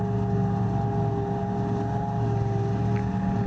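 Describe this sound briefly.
John Deere 7750i self-propelled forage harvester chopping grass into a silage trailer, with a New Holland tractor running alongside it. Together they make a steady machine drone with a constant hum.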